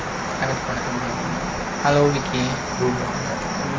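A steady high-pitched chirring, like crickets, runs throughout. A short stretch of faint voice comes about two seconds in.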